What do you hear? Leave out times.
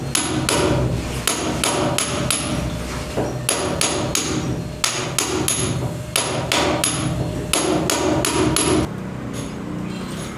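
Hammer striking a steel chisel into a masonry wall.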